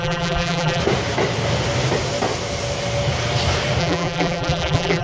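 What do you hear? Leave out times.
285-series sleeper electric train pulling out and running past at close range, its wheels clattering steadily over the rail joints.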